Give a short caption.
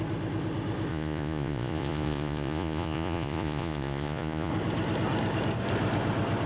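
ČSD T47 narrow-gauge diesel locomotive passing with its train.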